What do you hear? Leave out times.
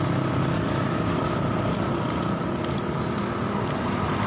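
Road traffic on a highway: cars and motorcycles passing, a steady run of engine and tyre noise with engine hums coming and going.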